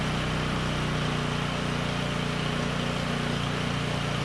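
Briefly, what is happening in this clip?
Single-cylinder GY6 150cc four-stroke scooter engine on a go-kart running steadily at idle on a freshly rebuilt carburetor.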